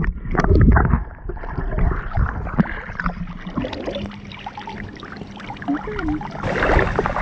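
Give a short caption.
Lake water sloshing and splashing right at the microphone as a small dog swims.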